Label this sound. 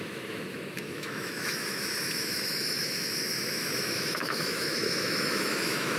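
camping stove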